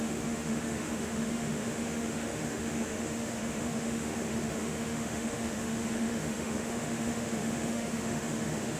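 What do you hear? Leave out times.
Steady mechanical hum with a high hiss, as from a fan or air-conditioning unit running.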